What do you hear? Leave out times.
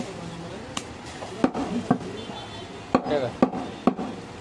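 Heavy curved butcher's cleaver chopping goat leg meat on a round wooden chopping block. About a dozen sharp chops come at an uneven pace.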